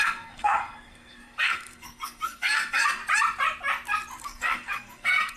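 Laughter trailing off at the start, then a dog barking repeatedly in quick runs of short barks.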